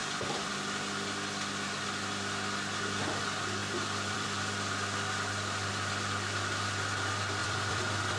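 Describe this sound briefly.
Simpson Esprit 550 washing machine running mid-cycle.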